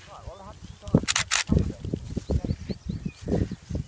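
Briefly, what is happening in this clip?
Rustling and low knocks as fingers work through dry grass.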